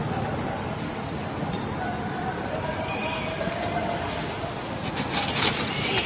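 Steady, high-pitched drone of insects, with a brief cluster of faint clicks about five seconds in.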